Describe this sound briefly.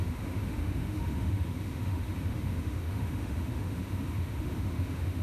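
A truck's engine running steadily while driving, a low rumble heard from inside the cab.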